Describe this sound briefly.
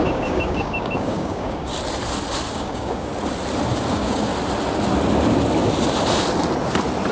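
Sea surf washing against jetty rocks: a steady, even rushing of water.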